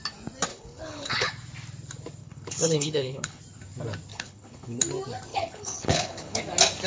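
Metal ladle and chopsticks clinking against small porcelain bowls as duck blood is ladled into them and stirred: scattered sharp clinks, several in quick succession near the end.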